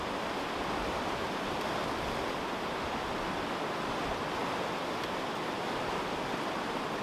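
Loud, steady rush of whitewater from a fast mountain river's rapids.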